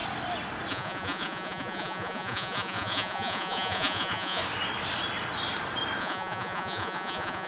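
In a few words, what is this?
birds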